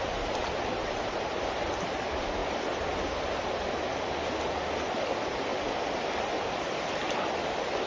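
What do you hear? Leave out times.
River current running steadily over a shallow gravel riffle.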